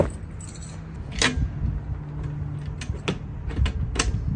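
Aluminium fold-down entry step of a truck camper being handled and adjusted, giving about six separate metal clicks and clanks spread over a few seconds.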